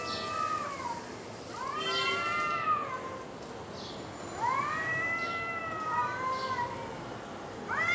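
Two cats in a face-off yowling at each other: long, drawn-out wails that rise and then fall in pitch, one every two to three seconds. This is the threat yowling of a cat standoff before a fight.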